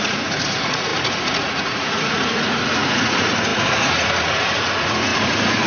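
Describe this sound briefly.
H0-scale model tram running around a layout under a steady hiss, with a faint whine that slowly rises and falls in pitch as it changes speed.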